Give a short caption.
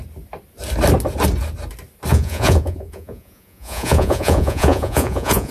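Stanley No.55 combination plane cutting a moulding along the edge of a pine board. It makes several push strokes, each a rapid rasping scrape of the blade taking a shaving, with short pauses between strokes.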